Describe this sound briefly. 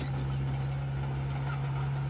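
Diesel engines of heavy earthmoving machinery running steadily under work, with scattered metallic clicks and squeaks.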